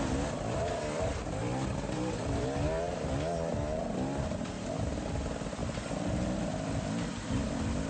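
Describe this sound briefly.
Two-stroke enduro motorcycle engines revving up and down on and off the throttle as the bikes are ridden over rocks and boulders.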